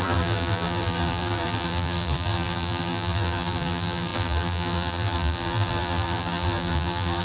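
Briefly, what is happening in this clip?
Bacon and mushroom risotto sizzling and bubbling in a non-stick frying pan over a gas burner as it is stirred with a wooden spatula, over a steady low rumble.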